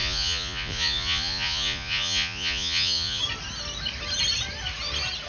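Many small birds chirping and twittering at once in a continuous overlapping chorus of short high chirps and trills.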